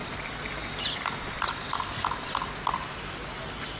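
Footsteps of hard-soled shoes clicking on paving: about six quick, even steps, roughly three a second, starting a little after a second in.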